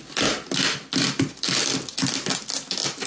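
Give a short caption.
Packing tape and clear plastic wrap being picked at and peeled off a cardboard shipping box.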